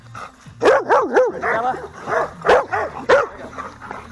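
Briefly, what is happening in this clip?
A dog barking and yipping in play.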